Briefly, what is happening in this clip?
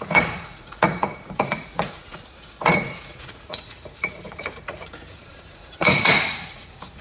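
Scattered metallic clinks, knocks and short rings of a Kawasaki KZ400 engine's cam sprocket, cam chain and hand tools being worked by hand, as the cam sprocket is freed from the camshaft.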